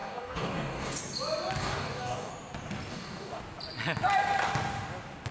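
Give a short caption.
Basketball game on a hardwood court: the ball bouncing as it is dribbled, repeated short knocks ringing in a large hall.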